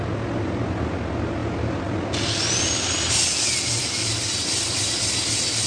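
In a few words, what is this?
angle grinder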